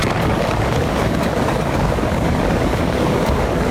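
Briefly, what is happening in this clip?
Airboat engine and large rear propeller running at cruising speed, a loud steady drone whose note shifts now and then as the throttle changes.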